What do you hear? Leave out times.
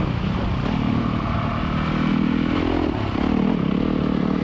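Dirt bike engine heard from on the bike while riding a rough trail.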